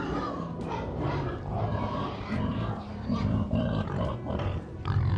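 Domestic pig grunting repeatedly, a run of short, low grunts, while rooting with its snout in soil.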